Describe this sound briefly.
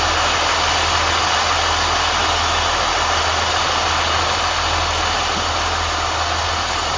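Steady low hum of a track maintenance vehicle's engine idling, with an even background hiss.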